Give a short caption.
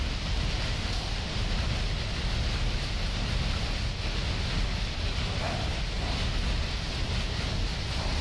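Steady loud hiss over a low rumble, unbroken and without distinct events.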